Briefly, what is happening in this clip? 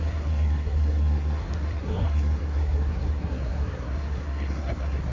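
A motor vehicle engine running close by over a low traffic rumble.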